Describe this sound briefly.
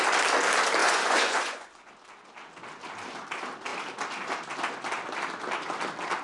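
Audience applauding.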